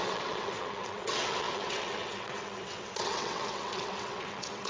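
Tennis rally: a ball struck back and forth by racket strings, four sharp hits roughly one and a half to two seconds apart, each echoing around the indoor hall.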